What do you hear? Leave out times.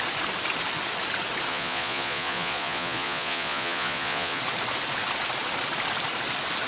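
Waterfall, several cascades pouring into a plunge pool: a steady, even rush of falling water, heaviest in the hissing high end, with no let-up.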